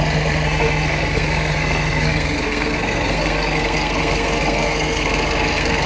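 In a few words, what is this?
aerial lift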